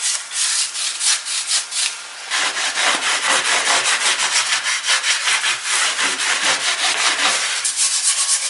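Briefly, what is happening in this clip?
Hand-worked rubbing strokes over black-finished wooden chair parts: a dense, hissing rub made of many quick back-and-forth strokes.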